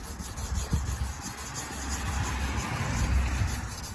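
Hand wet-sanding a plastic headlight lens with the coarser green side of a sanding pad: a steady rough rubbing that swells in the middle and eases off near the end, over a low rumble.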